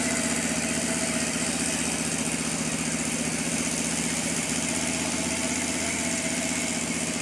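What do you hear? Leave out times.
Can-Am Outlander 650 Max ATV's V-twin engine running at a steady low speed, with no revving, as the quad moves slowly over snow.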